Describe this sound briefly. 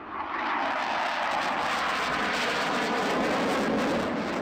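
Twin turbofan engines of an Alenia Aermacchi M-346 jet trainer making a low pass.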